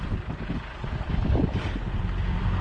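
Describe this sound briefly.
A truck engine running steadily.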